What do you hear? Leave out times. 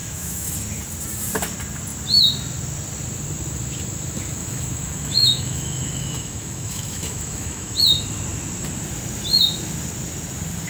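Steady high-pitched drone of insects such as crickets or cicadas.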